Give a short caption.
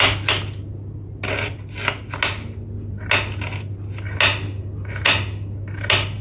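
Kitchen knife chopping onion and chillies on a wooden cutting board.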